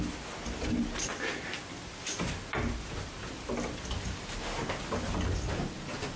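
Scattered light knocks and ticks, with a sharper knock about two and a half seconds in: a squirrel monkey jumping onto and scrambling over dry wooden branches.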